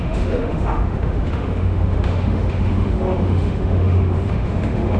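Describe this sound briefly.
Ambience of a busy, echoing bus terminal concourse: a steady low hum under indistinct voices of passing travellers.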